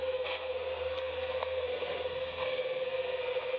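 Shortwave standard time and frequency signal received in AM on 15 MHz through a Yaesu portable transceiver's speaker: a steady tone with faint ticks about once a second over receiver hiss. The tone cuts off sharply at the end.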